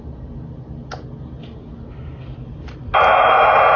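A few faint clicks, then, a little over three seconds in, a radio scanner's speaker suddenly comes on with loud, steady static.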